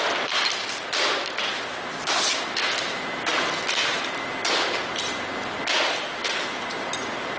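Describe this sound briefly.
A hammer striking a sculpture over and over.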